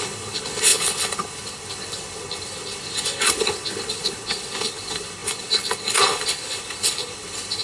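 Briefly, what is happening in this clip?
Scattered small clicks and taps as self-tapping countersunk screws are driven in with a hand screwdriver and the screws and parts are handled.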